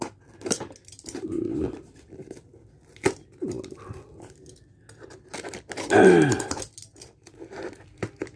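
Hands tearing and crinkling a parcel's brown paper and plastic-tape wrapping, in scattered short rips and crackles. About six seconds in comes the loudest sound, a short pitched screech that falls in pitch.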